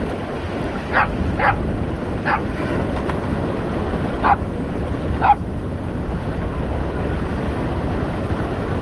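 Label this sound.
dog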